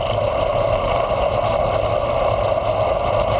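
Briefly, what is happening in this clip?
Steady wind and tyre noise from a bicycle rolling along an asphalt road, heard as an unbroken drone through a handlebar-mounted camera.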